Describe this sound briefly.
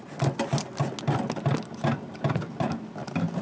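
Plastic hamster-habitat tubes and cage parts being handled, giving irregular clicks, knocks and rattles.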